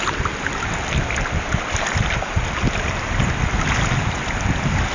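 Shallow river water running over a stony bed, with wind buffeting the phone's microphone in uneven low rumbles.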